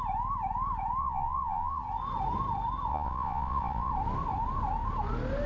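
Ambulance siren in a fast yelp, about three sweeps a second, switching about four and a half seconds in to a slow rising wail. Underneath is the low rumble and wind noise of the motorcycle riding just ahead of it.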